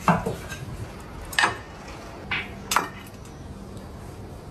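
Chinese cleaver slicing boiled pork belly and striking a wooden cutting board: three sharp knocks roughly a second and a half apart, with a fainter tap between the last two.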